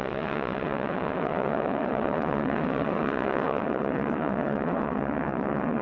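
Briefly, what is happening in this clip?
Loud, steady jet engine noise from low-flying fighter jets, an F/A-18 Hornet among them.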